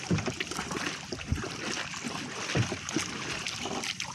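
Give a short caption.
Gill net being hauled by hand into a wooden outrigger boat: wet net and sea water splashing over the side, with irregular knocks and clatter of the net's floats against the hull.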